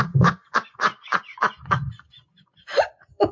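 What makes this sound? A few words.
laughter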